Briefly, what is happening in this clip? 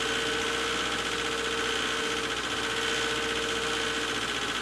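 Wacker Neuson ST45 skid steer's Perkins diesel engine in a runaway, running steadily on its own and pouring white smoke. The key cannot shut it off; the engine is feeding itself and will only stop if its air intake is blocked.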